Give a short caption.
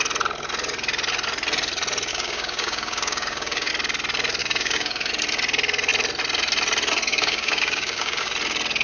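DeWalt DW788 scroll saw running at high speed, its reciprocating blade cutting puzzle pieces from a thin wooden panel: a steady mechanical buzz. The saw is one its owner says has started to get noisy with many hours of wear.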